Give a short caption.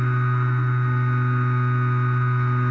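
Skywalker FPV model plane's brushless electric motor and pusher propeller running at a steady cruise throttle, heard from the plane's own onboard camera.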